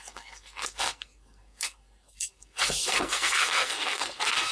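Latex 260 twisting balloon being tied off and handled: a few short squeaks and snaps of the rubber at the neck, then continuous squeaky rubbing of hands along the inflated balloon from about three seconds in.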